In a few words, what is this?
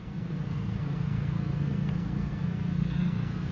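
vehicle engine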